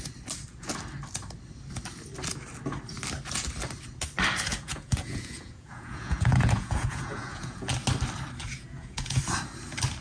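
Trading cards and a clear plastic card holder being handled on a tabletop: scattered light clicks and rustles as a card is slid into the holder and cards are set down, with a sharper click about four and a half seconds in.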